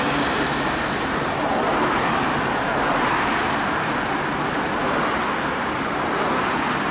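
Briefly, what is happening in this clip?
Tosaden streetcar running along its tracks: a steady rumble of steel wheels on rail with the hum of the traction motors, at an even level throughout.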